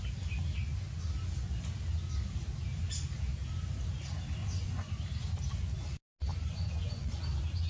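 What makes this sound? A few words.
ambience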